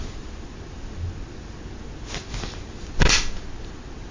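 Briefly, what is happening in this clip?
A string of about a dozen sharp clicks and pops made right at the microphone, irregularly spaced and very loud.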